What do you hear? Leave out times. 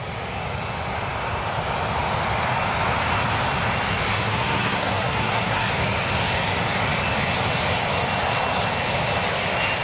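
Boeing 747 four-engine jetliner on final approach.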